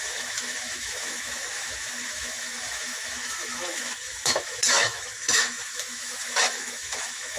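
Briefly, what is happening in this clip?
Pancit noodles with pork and carrots sizzling steadily in a metal wok while being stirred. A spatula scrapes and knocks against the wok.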